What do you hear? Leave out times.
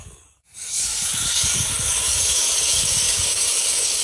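Raw chicken pieces sizzling as they go into hot oil in a pot on a gas-cylinder burner.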